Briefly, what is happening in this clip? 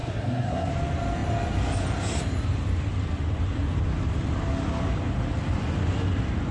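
Street traffic: a steady low rumble of vehicle engines.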